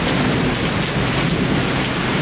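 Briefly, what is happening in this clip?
Steady rain falling: a dense, even hiss with scattered sharp ticks of individual drops.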